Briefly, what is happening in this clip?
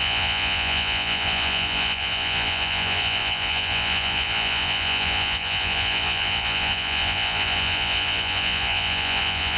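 Light aircraft's engine and propeller in steady cruise, heard from a camera outside under the wing, mixed with loud steady wind noise over the microphone.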